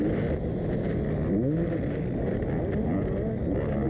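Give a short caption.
2001 Honda CR250's two-stroke single-cylinder engine being ridden hard, its pitch rising and falling again and again as the throttle is opened and closed.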